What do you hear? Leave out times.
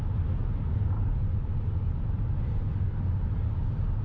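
Steady low rumble of road and engine noise inside a moving car's cabin.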